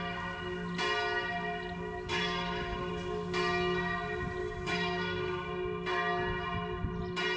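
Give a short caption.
Full peal of four swinging church bells, the largest tuned to G-flat, rung together in the Tyrolean way: a steady stream of overlapping strikes, each leaving a long hum under the next.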